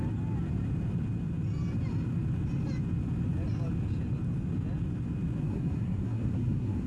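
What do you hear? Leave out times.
Steady, loud cabin noise of a jet airliner climbing after take-off: a deep, even rumble of engines and airflow. Faint voices come through it.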